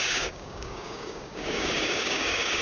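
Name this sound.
blowing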